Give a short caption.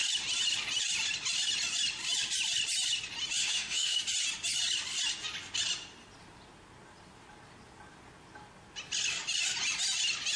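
Green parakeets (maritacas) screeching in rapid, harsh calls.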